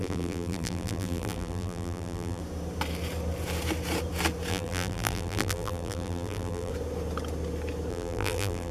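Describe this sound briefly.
Foil-faced ceramic fibre mat crinkling and scraping as it is handled and cut with a utility knife.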